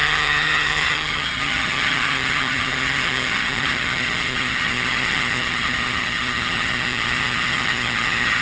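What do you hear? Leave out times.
Small trail motorcycle's engine running under way, with wind and road noise.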